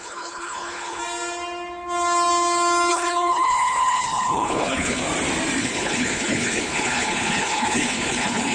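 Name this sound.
train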